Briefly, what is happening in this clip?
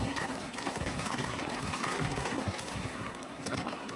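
Mountain bike being ridden over a dirt trail: steady rushing tyre and wind noise with frequent knocks and rattles from the bike over rough ground.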